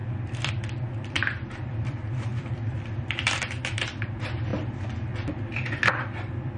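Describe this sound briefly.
Kitchen knife cutting vegetables on a bamboo cutting board. The blade strikes the board in sharp chops.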